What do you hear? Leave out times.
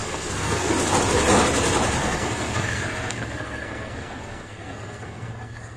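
A vehicle passing.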